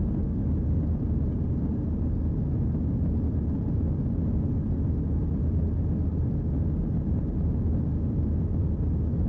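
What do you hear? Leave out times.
Steady, loud cabin noise of a jet airliner climbing after takeoff: the engines' drone with a constant low hum and rushing air, heard from inside the passenger cabin.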